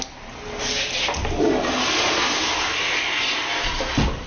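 A toilet flushing in a restroom stall: a loud, steady rush of water that starts about a second in and stops just before the end, with a low thump near the end.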